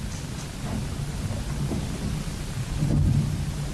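An audience applauding steadily, a dense even patter of clapping, with a low thump about three seconds in.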